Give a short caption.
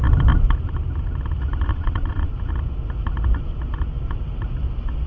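Car cabin noise while driving in rain: a steady low rumble of engine and tyres on wet tarmac, with a scatter of light ticks from rain on the windscreen.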